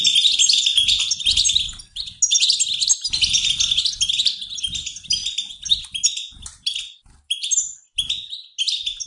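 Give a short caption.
A mixed group of European goldfinches, males and females, twittering in a dense run of quick, high notes, like a flock passing over.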